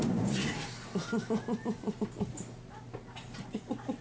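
A person laughing in a quick run of short "ha" bursts, starting about a second in and returning near the end, after a brief rustling noise at the start.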